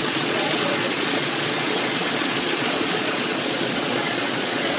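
Steady rushing hiss of fine white polishing media churning in the spinning bowl of a centrifugal disc finisher, with the machine running continuously.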